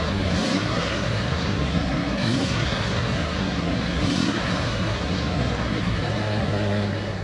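Datsun L-series inline-six engine revved by hand at the throttle and let fall back, its pitch rising and falling about three times. This is a demonstration of backfiring on rapid deceleration, which the owner traces to an ignition coil with too high a primary resistance that was also hooked up backwards.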